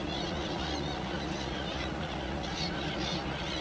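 A flock of seabirds calling over feeding humpback whales, many short overlapping cries, over the steady low hum of a boat's engine.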